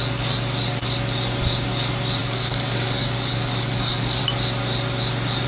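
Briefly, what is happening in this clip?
A few light clicks and taps of a wooden stick against a ceramic bowl of wet paint.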